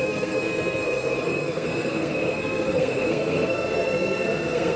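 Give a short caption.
Kerosene-fuelled model jet turbine running on a test bench: a high whine that climbs quickly as it spools up.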